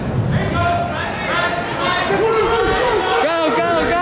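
Spectators and coaches shouting encouragement to a wrestler, several voices overlapping over crowd chatter, with the loudest shouts in the second half.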